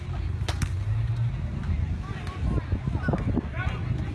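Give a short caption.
Beach volleyball rally: a few sharp slaps of hands striking the ball.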